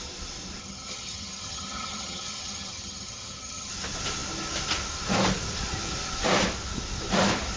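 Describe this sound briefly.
Steam locomotive pulling a passenger train away from a station, heard from a carriage.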